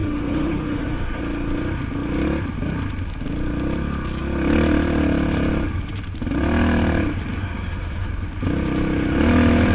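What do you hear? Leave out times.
Dirt bike engine under way, revving up and easing off over and over as the rider works the throttle along the trail.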